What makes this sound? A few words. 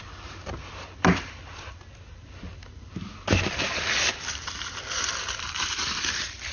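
plastic packaging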